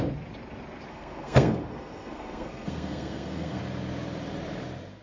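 The rear doors of a police van slammed shut, two loud bangs about a second and a half apart. About three seconds in, a steady low engine hum begins.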